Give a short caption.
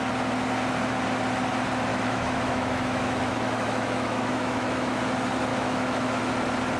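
John Deere 5200 self-propelled forage harvester chopping maize: its engine and chopper run steadily under load, with a tractor and tipper driving alongside.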